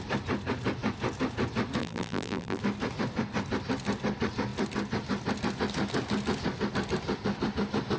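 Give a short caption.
LMS Stanier Class 8F 2-8-0 steam locomotive working a heavy freight, its exhaust beating in a steady rhythm that grows steadily louder as it approaches.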